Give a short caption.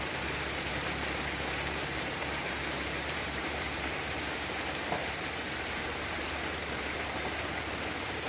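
Steady rain falling on a flooded dirt yard, the drops striking standing puddles.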